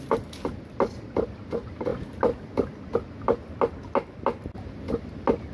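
Wooden pestle pounding in a mortar: steady dull knocks, about three a second, that stop near the end.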